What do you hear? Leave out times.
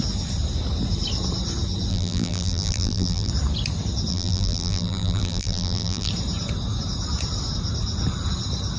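A chorus of insects trills steadily in several high layers, one pulsing rapidly, over a low outdoor rumble.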